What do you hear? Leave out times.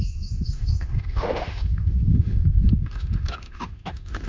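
A hooked bass splashing and thrashing at the water's surface as it is reeled in on a baitcasting rod.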